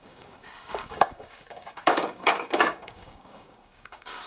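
Equipment being handled and set down on a wooden workbench: two light clicks about a second in, then a louder cluster of knocks and clatter about two to three seconds in.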